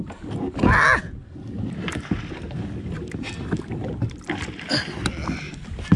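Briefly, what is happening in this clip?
Kayak paddling: paddle blades dipping and splashing in the water, with irregular knocks and clunks.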